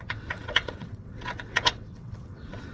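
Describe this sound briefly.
A socket wrench working a tight 17 mm oil-sump drain plug loose.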